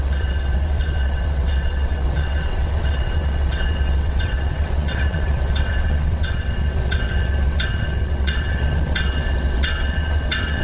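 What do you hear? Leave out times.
A train rolling past, a steady loud rumble with its wheels clicking over rail joints at a regular beat.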